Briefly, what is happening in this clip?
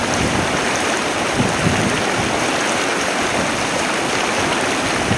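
Acidic hot spring water churning as gas bubbles up through it: a steady rushing, bubbling noise with irregular low swells, some of which may be wind on the microphone.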